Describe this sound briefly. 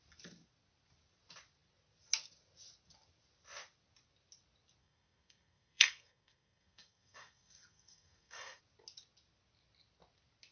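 Small plastic LEGO pieces being handled: scattered light clicks and taps at irregular intervals.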